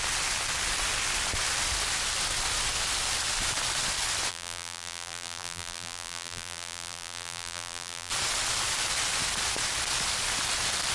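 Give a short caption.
Steady rain falling: an even hiss with scattered sharp, louder drops landing close by.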